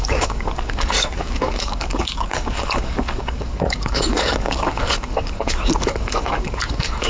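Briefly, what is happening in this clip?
Close-up eating sounds: crayfish and slipper lobster shells cracking and being pulled apart, with crunching, biting and chewing. These come as irregular clicks and crackles all the way through.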